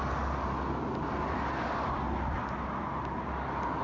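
A steady engine drone from a distance, with a brief knock right at the start.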